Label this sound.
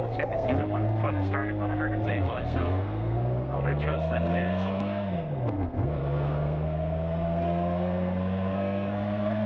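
motorcycle engine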